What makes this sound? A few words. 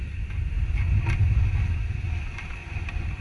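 rocket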